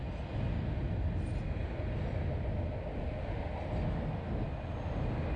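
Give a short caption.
Freight train of autorack cars rolling past: a steady rumble of steel wheels on the rails with a faint clickety-clack, and thin high tones here and there that are typical of wheels squealing on a curve.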